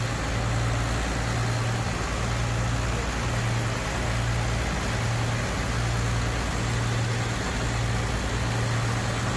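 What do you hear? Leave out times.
Large multi-cylinder inboard diesel engines of a purse-seine fishing boat running steadily.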